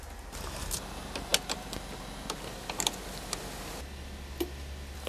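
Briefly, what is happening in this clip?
Scattered faint clicks and light knocks of battery support unit leads and clamps being handled and hooked up in a car's engine bay, over a low steady rumble.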